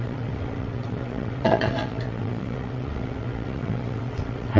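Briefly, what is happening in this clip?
Laundry supplies being handled in a fabric storage bin and on top of a washer and dryer: scattered light knocks, clicks and rustles of plastic containers being moved and set down.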